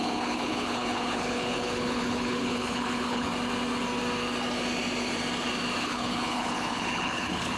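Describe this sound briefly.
Ecovacs DEEBOT N8+ robot vacuum running as it cleans a hard floor with its mopping plate fitted.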